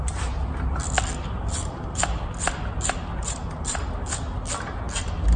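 Hand ratchet clicking in a steady series, about two or three clicks a second, as bolts are run in on an engine's timing cover. A dull thump comes near the end.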